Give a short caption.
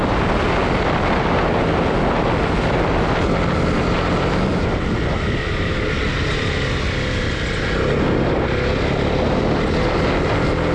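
Motorcycle engine running on the move, its pitch rising and falling several times with the throttle and gear changes, over a steady rush of wind and road noise.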